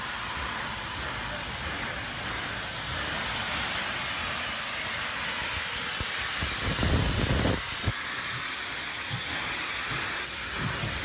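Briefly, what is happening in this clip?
NSW 30 class 4-6-4 tank steam locomotive 3016 simmering at the platform with a regular pulsing beat.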